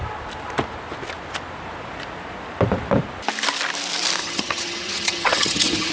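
Hands handling bike rack parts in a cardboard box, with scattered knocks and clicks. From about three and a half seconds in, plastic wrapping crinkles sharply as it is pulled at.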